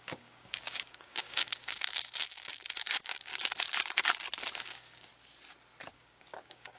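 A 1996 Fleer X-Men booster pack's foil wrapper being torn open and crinkled by hand: a dense crackle for about four seconds, thinning to a few scattered crinkles near the end.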